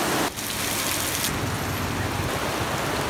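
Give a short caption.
Heavy rain pouring onto a flooded street, a dense steady hiss.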